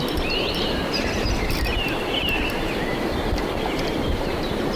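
Small birds chirping repeatedly over a steady hiss of flowing river water, with a few faint clicks.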